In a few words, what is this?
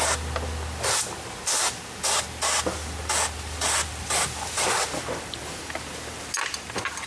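spray bottle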